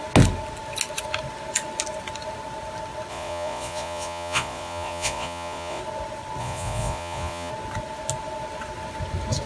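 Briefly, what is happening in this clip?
Scattered small clicks and taps of a smartphone's plastic and metal parts being handled and worked apart by hand.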